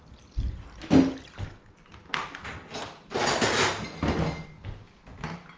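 Milk being poured into a pot of potatoes, among a few knocks and clatters of kitchen utensils, the sharpest about half a second in.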